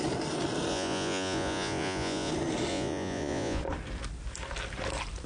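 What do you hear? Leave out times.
A wooden spoon stirring and scraping a sticky mix of crab meat, melted cheese and sauce inside a crab shell.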